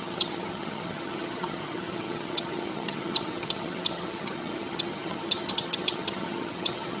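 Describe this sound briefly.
Computer mouse clicking: about a dozen sharp single clicks.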